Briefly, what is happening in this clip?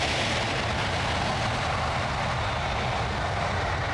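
Boeing 737-800's CFM56 jet engines running as the airliner rolls down a wet runway.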